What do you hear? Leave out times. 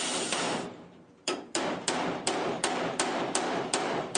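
Arc welding on a steel firewall patch: the welder crackles in short, irregular bursts as the seam is tacked and stitched.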